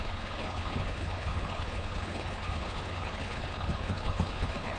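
Steady background hiss with a low hum and a faint thin high tone, broken by a few faint ticks.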